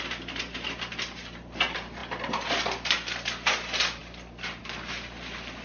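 Crinkling and rustling of a dry onion soup mix packet and an open plastic gallon bag as the mix is emptied into the bag. It comes as a string of sharp crackles, thickest in the middle seconds.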